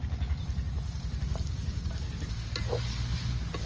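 Tomato pieces sizzling as they hit hot oil in a metal wok, with a wooden spatula stirring and scraping the pan; sharp knocks of the spatula on the wok come about halfway through and near the end. A steady low rumble runs underneath.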